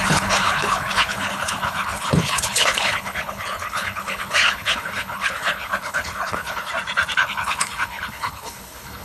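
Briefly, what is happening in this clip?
Dogs, a bull terrier and a Staffordshire bull terrier, panting.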